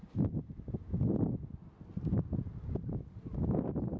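Wind buffeting the camcorder microphone in irregular low gusts.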